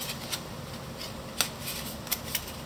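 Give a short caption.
A sheet of origami paper being folded and creased by hand.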